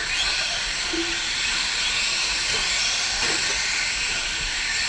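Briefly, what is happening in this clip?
Several electric 4WD short-course RC trucks racing on clay: a steady high hiss and whine of motors and tyres.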